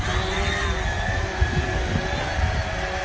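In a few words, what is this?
drone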